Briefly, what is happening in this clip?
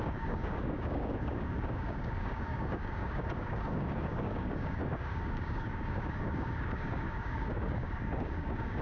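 Wind rushing over the microphone of a camera carried on a racing track bike at speed, a loud, steady roar with a thin, steady high whine running through it.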